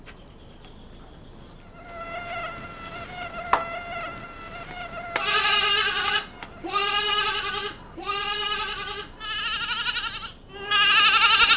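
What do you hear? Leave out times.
Kid goat bleating.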